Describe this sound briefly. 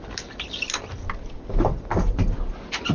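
Scattered sharp clicks and knocks.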